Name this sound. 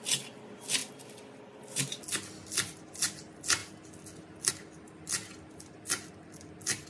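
knife chopping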